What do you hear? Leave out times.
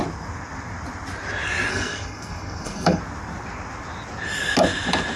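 Flat-head screwdriver clicking against the metal latch and plastic rod clip inside a Mitsubishi L200's tailgate.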